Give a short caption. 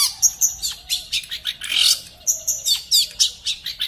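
Caged long-tailed shrike (cendet) singing.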